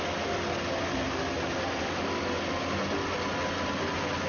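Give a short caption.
Maxxi Bimo 102 rice combine harvester running while it cuts and threshes the crop: a loud, steady engine and machinery noise.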